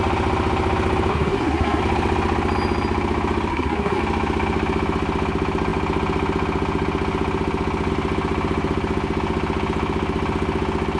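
Engine of a 30 kVA generator set running steadily at a constant speed, with an even, fast firing beat and no change in pitch.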